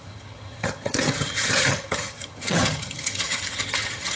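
Rustling and clicks of seasoning containers and packets being handled, starting about a second in, with one louder knock a little under three seconds in.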